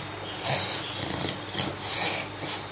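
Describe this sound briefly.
An English bulldog eating dry kibble from a plastic bowl: irregular crunching, chewing and clicking.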